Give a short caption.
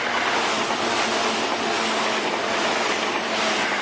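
Train noise at a station platform.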